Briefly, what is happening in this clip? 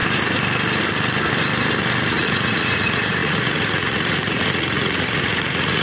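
Small engine driving a roadside sugarcane juice crusher, running steadily and loudly as its geared rollers turn.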